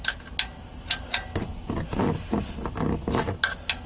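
Box-end wrench clicking and clinking against a car's oil pan drain bolt as the bolt is worked loose: a run of sharp, irregular metal clicks.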